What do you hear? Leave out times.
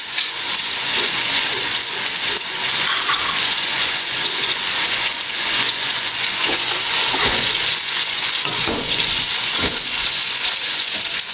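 Sliced onions and whole spices frying in hot oil in a pot: a steady sizzle, with a wooden spoon stirring and scraping against the pot now and then. The onions are being browned to golden brown.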